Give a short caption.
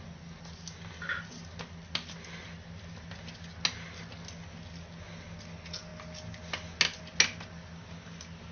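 Lemon halves twisted by hand on a plastic manual citrus reamer over its jug: soft wet squishing and rubbing, with a few sharp plastic clicks and knocks.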